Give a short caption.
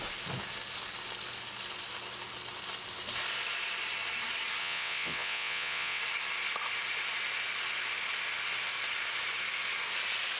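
Onion, tomato and lamb pieces sizzling loudly in hot oil and rendered lamb fat in a cast iron skillet, with a few light clicks.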